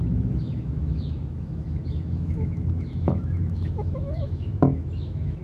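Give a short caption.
Backyard chickens clucking softly.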